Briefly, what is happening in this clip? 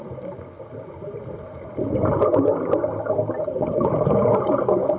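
Underwater breathing of the person filming.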